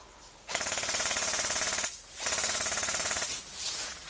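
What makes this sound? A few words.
airsoft gun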